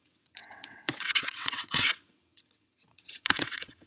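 Computer keyboard typing: rapid clicking keystrokes in two runs, one starting a little under a second in and a second one near the end, with a short pause between.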